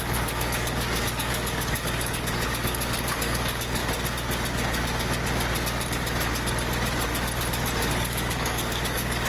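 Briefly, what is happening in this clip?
Tractor engine running steadily under load while driving a New Holland 317 small square baler through its PTO shaft, the baler working as it picks up and bales hay.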